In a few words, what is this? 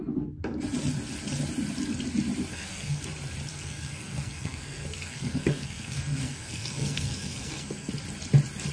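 water tap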